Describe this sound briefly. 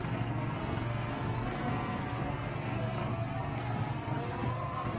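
Go-kart engines running steadily.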